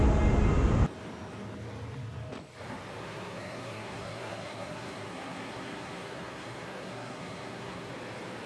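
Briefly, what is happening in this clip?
Loud, steady machinery noise of a ship's engine room.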